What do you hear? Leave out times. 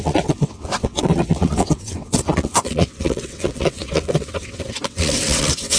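Hand-work sounds around a toilet flange.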